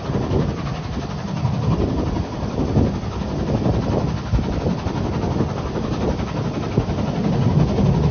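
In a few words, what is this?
steam whistle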